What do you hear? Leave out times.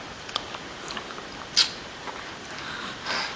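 A baby's faint mouth noises while it eats in its sleep: small wet lip smacks and sucking clicks.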